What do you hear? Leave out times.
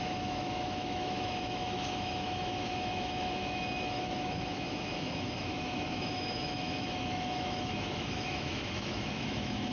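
Steady hum and rush of a stationary Kawasaki C151 metro train's air-conditioning and auxiliary equipment, with a thin steady whine, heard inside the car while its doors stand open.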